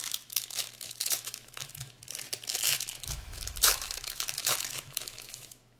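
Shiny foil wrapper of a Panini Prizm basketball trading-card pack crinkling as it is torn open by hand, in a run of crackles that is loudest about three and a half seconds in and stops near the end.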